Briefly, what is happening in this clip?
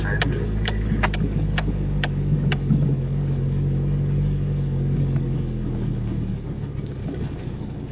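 A 4x4's engine heard from inside the cabin while driving on loose sand.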